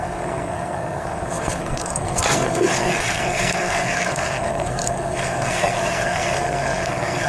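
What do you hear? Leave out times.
Spinning reel and rod handled for a cast.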